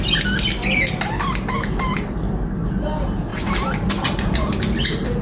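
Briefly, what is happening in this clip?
Pet budgerigars chirping and chattering.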